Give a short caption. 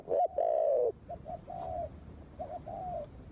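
Spotted dove cooing.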